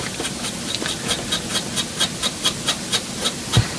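Paintbrush dry-brushing oil paint onto a plastic scale model: faint, quick scratchy brush strokes, about four or five a second, starting about a second in.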